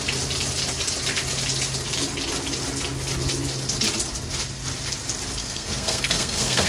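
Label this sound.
garden hose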